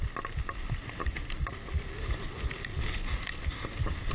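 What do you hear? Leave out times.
Mountain bike ridden fast down a rough dirt singletrack: a constant low rumble of wind and tyre noise on the camera microphone, broken by many short clicks and rattles as the bike jolts over bumps.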